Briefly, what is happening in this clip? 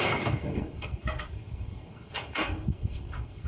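Irregular knocks, scrapes and clicks as a garden hose is coiled up by hand and its loops and end knock and drag on a flat concrete roof.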